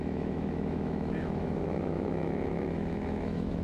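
Supermoto motorcycle engine running at riding speed, heard from the rider's helmet, its revs climbing gradually through most of the stretch.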